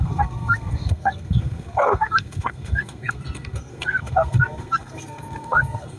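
Grey francolins giving many short, soft chirps, with one louder call that slides steeply down in pitch about two seconds in, over a low steady rumble.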